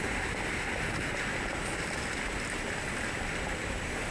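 Steady city street ambience: a constant hiss of traffic and passers-by, with a few faint clicks.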